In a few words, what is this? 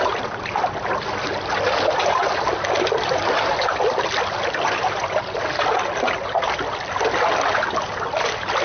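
lapping water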